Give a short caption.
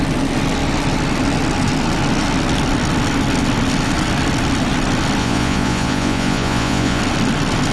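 HEC Winpower 550 W PC power supply running with a steady hiss over the hum of its cooling fan. The hiss, like crackling electricity, is a newly developed noise whose cause the owner doesn't know.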